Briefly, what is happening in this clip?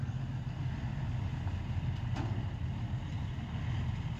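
Steady low outdoor rumble of wind or distant traffic.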